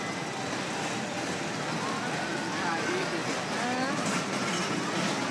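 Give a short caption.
Fairground din from a small kiddie roller coaster, its train of cars rumbling along the steel track.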